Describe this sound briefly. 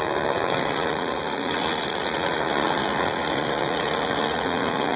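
Several small riding lawn mower engines running together, their pitch wavering up and down as the mowers speed up, slow and push against each other.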